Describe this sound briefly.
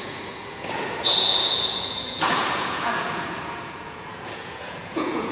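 Badminton rally.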